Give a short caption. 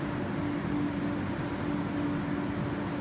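Photo-etching spray machine running: a steady mechanical hum over an even hiss of pumps and spraying etchant, with a constant low tone.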